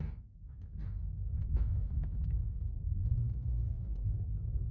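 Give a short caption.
Car driving slowly, heard from inside the cabin: a steady low road and engine rumble with scattered clicks and knocks.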